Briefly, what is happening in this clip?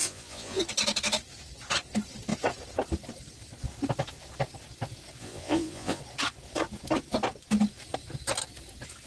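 Irregular clinks, taps and scrapes of a steel spoon and utensils against a cast-iron tawa on a gas stove while a paratha cooks, with a few louder knocks.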